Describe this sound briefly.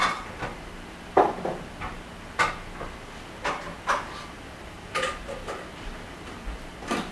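Passing double-stack container train giving irregular sharp metallic clicks and clanks against a quiet background.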